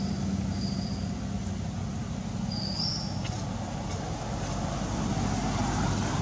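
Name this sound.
vehicle engine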